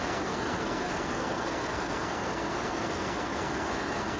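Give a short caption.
A boat's engine running steadily under way, with a constant low hum, mixed with the rush of wind and water.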